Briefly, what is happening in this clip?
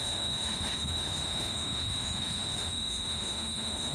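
Crickets chirring in a steady high-pitched drone.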